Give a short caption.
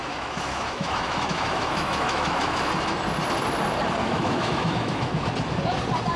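Heavy trucks of a slow-moving float procession running at low speed.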